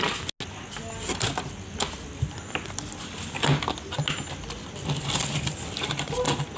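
Small plastic toy pieces handled and set down on a table: scattered light clicks and knocks of hard plastic, the loudest a little under three and a half seconds in.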